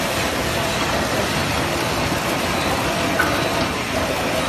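Junyao L1000 pillow-type flow-wrap packing machine running, a steady mechanical noise without pauses.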